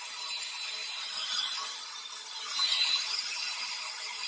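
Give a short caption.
Handheld hair dryer blowing steadily: an even rushing hiss with a thin high whine, drying Got2b Glued freezing spray on a lace wig cap.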